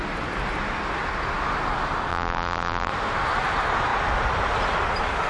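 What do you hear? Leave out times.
Boeing 737-800's CFM56-7B turbofan engines running at idle thrust as the jet taxis and turns onto the runway.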